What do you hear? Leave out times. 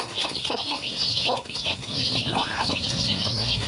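A brood of young chicks peeping nonstop, dozens of short high calls overlapping into a dense chorus.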